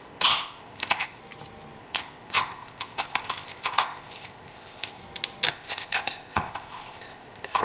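A routed hardwood board being handled and lifted off a sawdust-covered CNC spoil board: irregular knocks, clatters and scrapes of wood on wood, loudest about half a second in.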